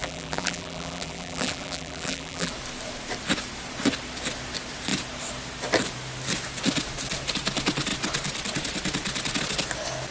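Felting needle stabbing into wool, each stab a sharp click: a few spaced stabs, then a quick, even run of about nine a second for a couple of seconds near the end.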